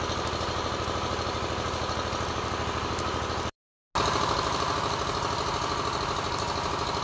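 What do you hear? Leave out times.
A small generator engine running steadily at constant speed.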